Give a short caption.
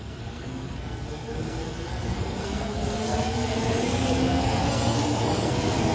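Tokyo Metro 05 series electric train pulling out of the station.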